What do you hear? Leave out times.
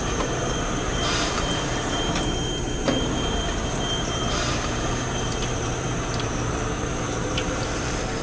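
Automated carcass-cutting machinery running with a steady hum and a constant high whine.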